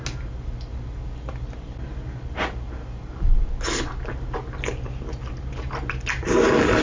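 A person chewing saucy glass noodles close to the microphone, with scattered wet mouth clicks and a louder slurp of noodles near the end.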